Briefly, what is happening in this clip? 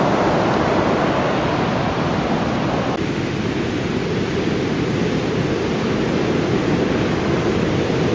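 Large ocean waves breaking on the shore, a loud, steady rush of surf with wind noise on the microphone.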